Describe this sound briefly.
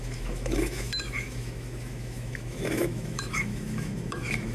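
Wooden spoon scraping and tapping against a ceramic bowl in many short, irregular clicks and scrapes, scooping up the last grains of rice, over a steady low hum.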